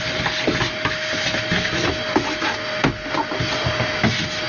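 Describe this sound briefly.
Vacuum cleaner running with a steady motor whine and hiss as its nozzle sucks debris off a stripped sheet-metal car floor, with scattered knocks and rattles of the nozzle against the metal.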